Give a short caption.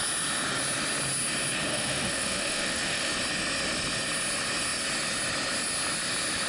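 Turbine-powered superscale R/C model of a Lama SA 315B helicopter running at flight power, a Jakadofsky model turbine giving a steady high whine over the whirr of the rotors.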